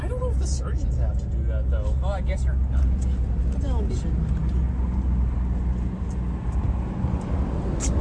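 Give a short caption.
Steady low rumble of a vehicle driving on a snow-covered road, heard from inside the cabin.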